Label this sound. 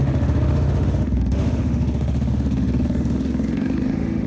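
motorcycle engine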